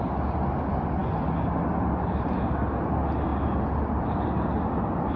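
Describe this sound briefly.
Steady roar of distant road traffic with a low hum underneath.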